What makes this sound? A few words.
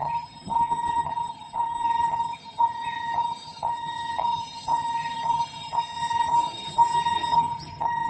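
level crossing alarm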